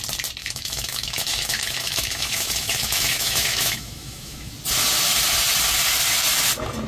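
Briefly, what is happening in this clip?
Food sizzling and crackling in hot oil in a cooking pan.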